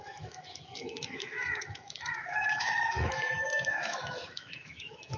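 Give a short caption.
A rooster crowing.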